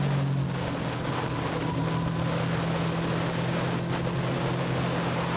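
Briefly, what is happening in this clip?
Yamaha FZ6N's 600 cc inline-four through a Leo Vince aftermarket exhaust, heard from on board.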